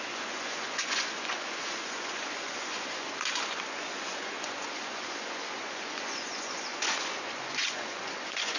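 Sel roti batter deep-frying in hot oil: a steady sizzle with sharp spitting pops at irregular moments, about six of them.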